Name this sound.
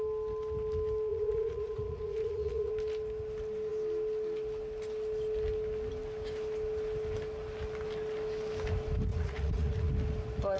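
bell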